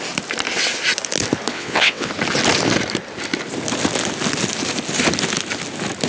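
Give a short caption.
Dry twigs and pine-needle litter crackling and rustling as a hand pushes through it on the forest floor.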